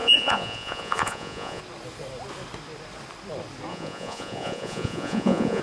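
A referee's whistle blown in one short, sharp blast about a third of a second in, with a few knocks around it, followed by scattered voices of players and spectators calling on the pitch.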